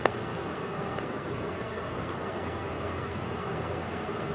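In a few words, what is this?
motor vehicle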